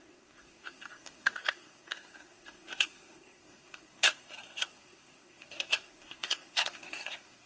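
Fingers tapping and clicking on the plastic of a Sony MiniDisc player and discs: irregular light clicks and taps, sometimes in quick little runs, starting about half a second in.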